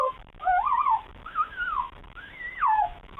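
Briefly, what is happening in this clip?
Newborn Goldador puppies crying: a run of short, high, mewing squeaks that rise and fall in pitch, about six of them.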